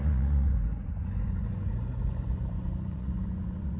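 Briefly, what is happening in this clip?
A chopped, shortened Volkswagen Kombi bus driving past and away.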